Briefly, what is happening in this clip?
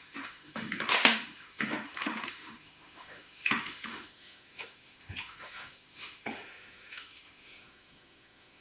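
Fried papad crunching as it is broken and bitten, with chewing in between, close to the microphone.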